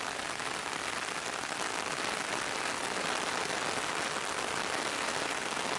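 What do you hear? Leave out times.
Heavy rain pouring down onto a shallow pond and leafy plants: a dense, steady hiss of countless drops hitting water and leaves.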